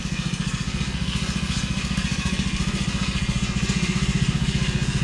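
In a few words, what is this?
lawn tractor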